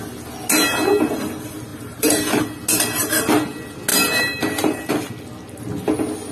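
Steel spatula scraping and knocking against a metal wok (kadai) while potatoes and jackfruit seeds are stirred and sautéed in a spice paste. It makes a series of irregular clanks, each with a short metallic ring.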